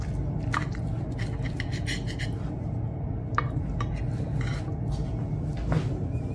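A knife cutting through a soft omelette, its blade clicking and scraping on the plate in a series of short strokes over a steady low background hum.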